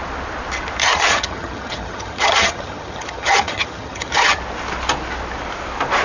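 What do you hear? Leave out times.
Hand file rasping across chainsaw chain cutters as the chain is sharpened.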